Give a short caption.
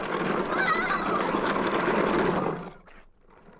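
Hard plastic wheels of a toddler's tricycle rolling and rattling over rough, gravelly pavement.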